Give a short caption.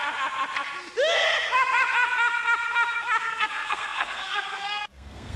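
Several high-pitched voices laughing together in rapid, overlapping bursts.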